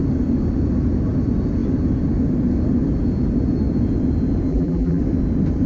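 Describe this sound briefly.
Steady rumble and rush of an Airbus A330-200 in flight, heard from inside the passenger cabin: engine and airflow noise holding level throughout.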